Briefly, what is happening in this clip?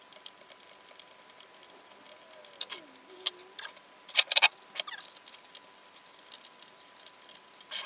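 Hands working cables and small plastic parts on a CNC frame: scattered clicks, taps and rustles, with a couple of louder clatters, over a faint steady high tone.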